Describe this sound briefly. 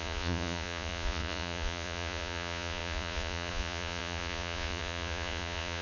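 Nissan Cabstar truck's diesel engine idling steadily, running the boom lift's hydraulics.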